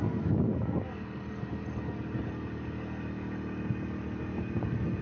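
Motorcycle engine running steadily while riding, its hum holding an even pitch. Wind buffets the microphone for about the first second.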